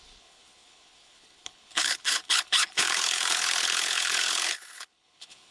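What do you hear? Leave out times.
Cordless drill driving into a wooden board: a few short pulses of the motor.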